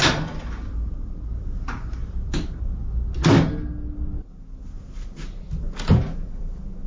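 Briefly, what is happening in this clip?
A series of clicks and clunks from a small Haier microwave's door being opened and shut.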